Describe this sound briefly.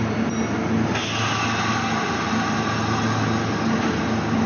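Electric commuter trains at a station platform.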